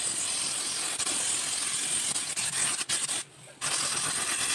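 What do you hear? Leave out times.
Compressed-air spray gun hissing steadily as it sprays paint. The hiss stops for short moments several times, where the trigger is let go.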